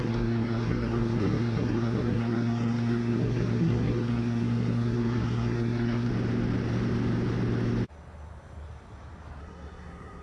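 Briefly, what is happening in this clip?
Outboard motor of a Vexus AVX 1880 bass boat running under way, with a rushing hiss over the engine note.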